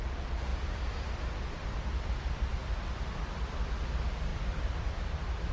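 Steady rumble and hiss with no distinct events: wind buffeting the microphone over the distant sound of an approaching EP1M electric locomotive and its train.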